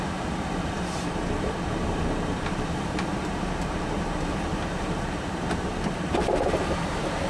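Volvo FH lorry's diesel engine running at low speed, a steady rumble with a low hum heard from inside the cab as the truck creeps along a rough farm track. A brief pitched sound comes about six seconds in.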